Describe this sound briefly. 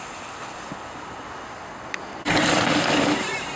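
A mountain bike rolling fast past close by on loose shale.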